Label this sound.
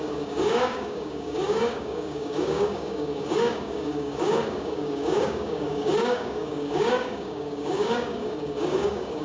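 race car engine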